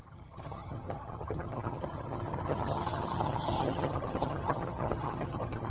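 A small car rolling over a rough dirt track: a steady rumble with many small rattles and knocks, getting louder about a second in.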